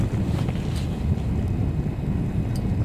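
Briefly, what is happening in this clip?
Steady low rumble while riding a chairlift, wind on the microphone mixed with the moving chair, with a few faint clicks.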